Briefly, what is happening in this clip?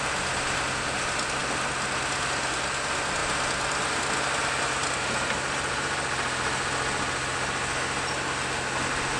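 Engine of vintage earthmoving machinery running steadily.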